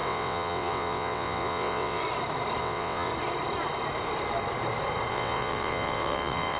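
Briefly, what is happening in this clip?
C57 steam locomotive standing in steam, heard close beside its cab.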